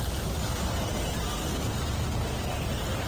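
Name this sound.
vehicle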